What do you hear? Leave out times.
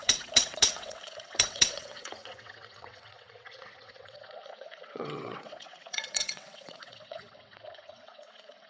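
Water running steadily from the spout of a stone spring.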